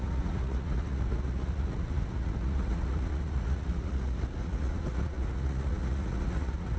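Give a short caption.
Motorcycle riding at a steady speed: engine running under heavy wind rush on a helmet-mounted microphone, with a low rumble that stays even throughout.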